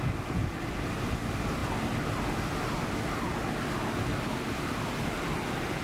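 Four-engine Airbus A340's jet engines at takeoff thrust: a steady, loud jet noise as the airliner accelerates down the runway, with a few faint whines falling in pitch.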